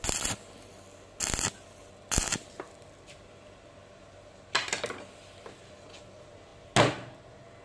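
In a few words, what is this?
welding arc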